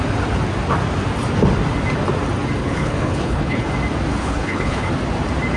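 A sharp click of a car door latch about one and a half seconds in, as the 2012 Honda Accord's front door is opened, over a steady background hum. Faint short high beeps come and go afterward.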